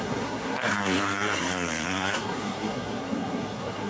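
A man makes a low, wavering, buzzing noise with his mouth against a puppy's belly, starting about a second in and lasting about a second and a half, over a faint steady hum.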